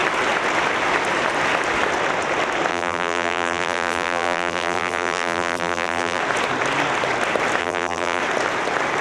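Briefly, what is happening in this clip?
A large audience applauding steadily.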